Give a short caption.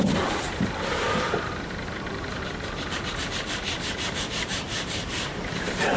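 Tissue and brush rubbing on watercolour paper. There is a rubbing noise early on.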